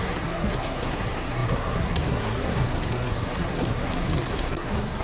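Steady rain falling, with scattered faint ticks of drops striking a surface.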